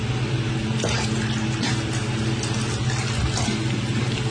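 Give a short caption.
Soapy water splashing and dripping in a plastic basin as a hand scoops it over a baby monkey and scrubs it, in scattered small splashes over a steady low hum.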